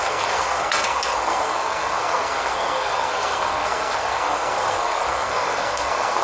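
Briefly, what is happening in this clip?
Steady outdoor woodland background hiss.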